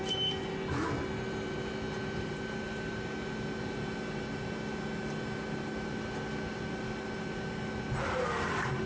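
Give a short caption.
Hyundai Wia L150A CNC lathe powered up and standing idle, giving a steady electrical and mechanical hum of several constant tones.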